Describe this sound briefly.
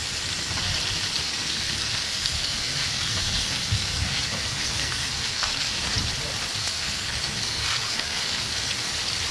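Cubes of young jackfruit frying in hot oil in a steel kadai, a steady sizzle with rain falling.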